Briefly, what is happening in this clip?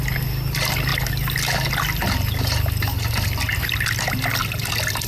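Bell peppers and okra being washed by hand in a steel basin of water: splashing, trickling and dripping in short spells.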